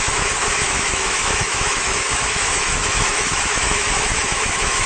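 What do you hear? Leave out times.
Vertical high-speed film slitting and rewinding machine running steadily: a constant whir with a few faint held tones in it.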